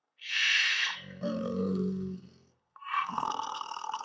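A man's voice slowed and pitched far down as an effect, drawling "slooow jam": a drawn-out hissing "s", a long, deep "ooow", then a falling "jam" that trails off.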